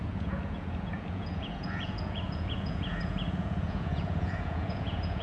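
A bird calling with a quick run of short, high chirps, about three a second, with a brief pause about four seconds in, over a low steady rumble.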